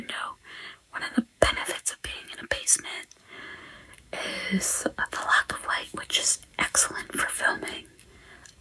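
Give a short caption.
A woman whispering in short phrases broken by brief pauses.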